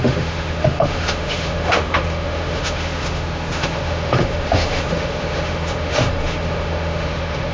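Scattered knocks and clicks from a chipboard board and an angle grinder being handled and set down on a workbench, about eight in all, over a steady low electrical hum.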